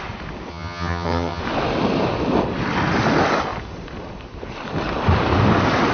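Sea waves breaking and washing up the beach in three rising and falling surges, with wind buffeting the microphone. There is a short thump about five seconds in.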